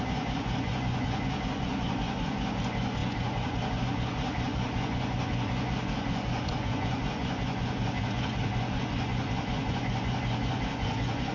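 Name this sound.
tapping and engine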